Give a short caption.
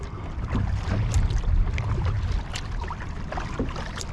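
Water sloshing against the hull of a Field & Stream Eagle Talon 12 fishing kayak, with wind rumbling on the microphone and scattered sharp knocks and clicks throughout.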